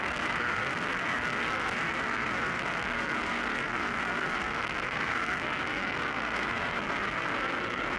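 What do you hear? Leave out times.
Steady drone of a Mosquito NRG powered hang-glider harness's engine and pusher propeller running in flight, mixed with wind rushing over the microphone.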